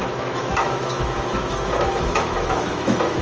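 A thermometer stirring freshly mixed photographic fixer in a mixing tank, knocking sharply against the tank twice, about half a second in and again past halfway, over a steady low hum.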